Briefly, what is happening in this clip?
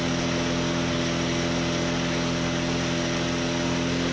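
Scooter's small engine idling steadily while a carbon-cleaning liquid is injected into it.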